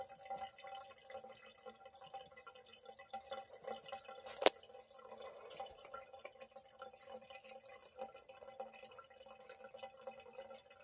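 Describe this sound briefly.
A thin stream of tap water trickling and dripping into a ceramic sink basin, with small irregular splashes throughout.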